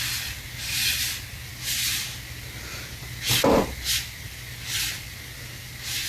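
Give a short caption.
A stick dragged and scraped through wet acrylic paint on a panel: a series of faint, irregularly spaced scraping strokes.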